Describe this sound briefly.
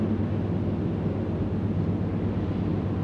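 A British Rail Class 33 diesel locomotive's engine running in a station.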